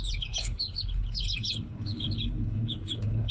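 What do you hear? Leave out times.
A crowd of chicks peeping.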